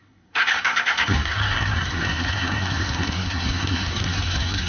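Suzuki GSX-R1000 K1's inline-four engine being started: the electric starter cranks briefly about half a second in, the engine catches within a second and settles into a steady idle.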